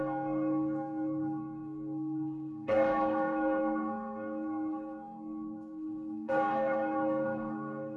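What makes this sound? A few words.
church bell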